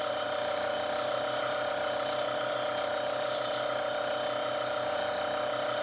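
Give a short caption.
8-inch variable-speed bench grinder running at its lowest speed: a steady motor hum.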